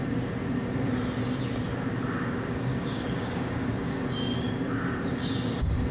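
Outdoor garden ambience: scattered faint bird chirps and short whistles over a steady low hum, with a brief low thump about five and a half seconds in.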